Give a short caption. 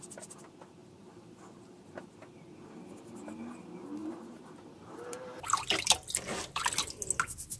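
Green abrasive scouring pad scrubbing a wet silver pencil barrel.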